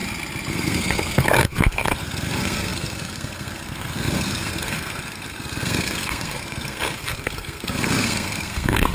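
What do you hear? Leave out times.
1931 Indian 101 Scout's flathead V-twin running steadily at low revs.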